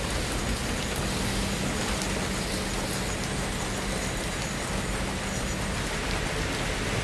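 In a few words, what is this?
rain, tram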